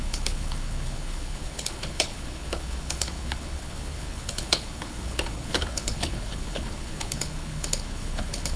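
Irregular clicks of a computer keyboard and mouse, some in quick pairs, over a low steady hum.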